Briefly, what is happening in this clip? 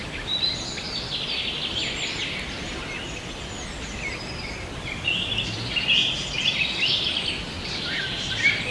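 Several songbirds singing in a forest, overlapping chirping and twittering phrases coming one after another, over a faint steady background hiss.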